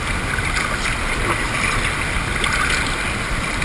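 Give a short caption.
Kayak paddle strokes: water splashing and dripping off the paddle blades, faint and steady, with a few light clicks here and there.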